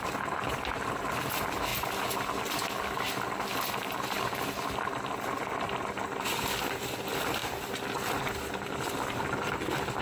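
Pot of sinigang soup boiling under a heap of freshly added water spinach (kangkong) leaves: steady bubbling with many small pops.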